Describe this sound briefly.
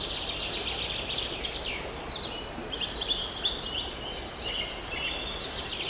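Songbirds singing around a forest lake: several overlapping high chirps and trills throughout.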